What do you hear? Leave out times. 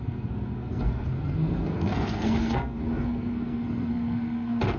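Rear-loader garbage truck at work: trash and a plastic cart banging into the hopper over the diesel engine idling.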